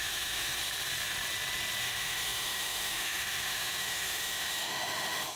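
Dyson V10 Absolute cordless stick vacuum on maximum suction with the crevice tool, switched on abruptly and running steadily with a high whine while it sucks uncooked rice out of a bowl. It is switched off near the end and its motor winds down.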